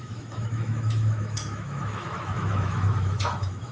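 A few soft clicks of plates and glasses as people eat by hand, over a steady low hum.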